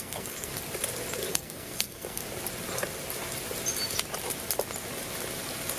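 Rain pattering on a tarp shelter overhead, mixed with irregular light clicks and crinkles of spoons working in foil meal pouches.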